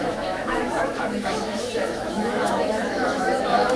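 Many people talking at once: an indistinct, continuous chatter of overlapping voices with no single voice standing out.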